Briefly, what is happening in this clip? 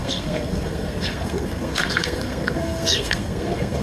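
Plastic motorcycle handlebar switch housings being handled.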